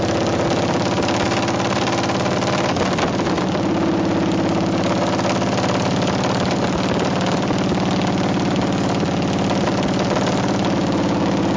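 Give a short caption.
Harley-Davidson Shovelhead air-cooled V-twin running steadily under way on a ridden chopper, its exhaust a rapid, even run of firing pulses.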